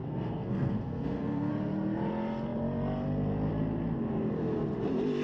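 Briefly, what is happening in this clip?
NASCAR Cup and Busch Series stock cars' V8 engines at racing speed, passing one after another in a continuous stream, each engine note rising and falling in pitch as it goes by.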